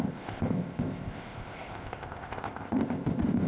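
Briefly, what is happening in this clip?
Aerial firework shells bursting in an irregular string of sharp bangs over a low rumble.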